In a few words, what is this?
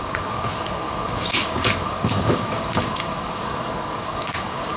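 Lego bricks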